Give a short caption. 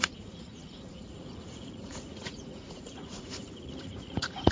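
A steady high insect drone in two pitches runs throughout.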